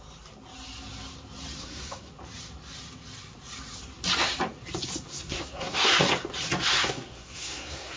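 Pencil scratching across brown pattern paper as a line is drawn. It is faint, with two louder stretches of scratching a little past halfway.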